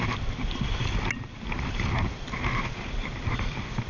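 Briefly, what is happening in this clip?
Double-bladed paddle strokes splashing and sloshing in shallow river water beside an inflatable kayak.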